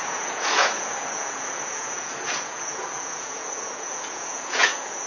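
A compound bow being drawn back to full draw, heard as a few soft brief rustles and clicks about half a second in and near the end, over a steady high-pitched whine.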